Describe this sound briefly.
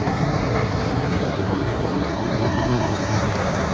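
Diesel engine of a heavy dump truck loaded with rubbish, running steadily while the truck is bogged down in soft soil and refuse.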